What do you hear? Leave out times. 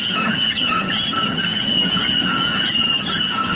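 Loaded sugar cane train's steel-wheeled cane bins rolling past: a steady, wavering high-pitched wheel squeal on the rails over the low rumble and clatter of the wheels.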